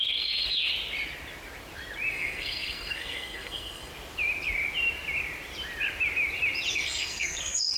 Soundscapes > Nature
Subject : Field recording in the middle of the woods while I was emptying a SD card of my H2N recorder. Date YMD : 2025 04 18 16H52 Location : Gergueil France. Hardware : Macbook Air M2 Weather : Half half cloudy and clear sky. Processing : Trimmed and Normalized in Audacity. Probably some fade in/out.